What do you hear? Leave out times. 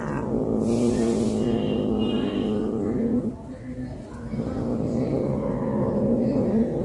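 Domestic tabby cat giving a long, low, drawn-out growling yowl, a warning during a standoff with another cat.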